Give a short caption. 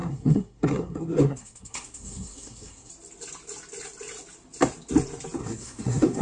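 Water running from a kitchen tap into the sink as a plastic cheese mould is rinsed, with repeated knocks and clatter of the mould being handled.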